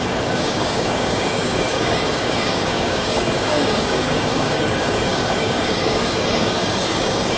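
Electric nail file (e-file) running steadily, its bit working at the cuticle of the big toe.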